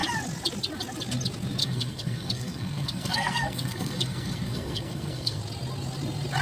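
A chicken clucking: three short calls about three seconds apart, over a steady low hum and faint rapid ticking.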